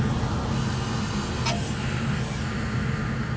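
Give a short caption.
A steady low hum.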